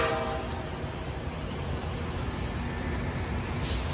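Low, steady rumble of a train, with a brief pitched tone right at the start.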